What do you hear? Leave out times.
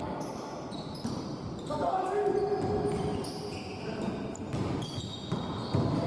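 Basketball bouncing on a hardwood gym floor during a game, with repeated sharp knocks and indistinct players' voices, echoing in a large hall.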